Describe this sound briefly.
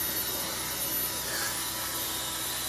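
A motor-driven machine running steadily, a constant hum under a loud even hiss, with no change in speed.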